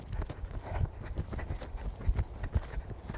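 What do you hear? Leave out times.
Running footsteps on a grassy dirt track in a steady rhythm of thuds, picked up by an action camera carried in the runner's hand. Wind buffeting and handling make a heavy low rumble on the microphone.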